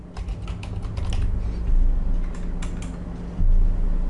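Typing on a computer keyboard: a quick run of keystrokes in the first second and a half, then a few more about two and a half seconds in, over a low hum.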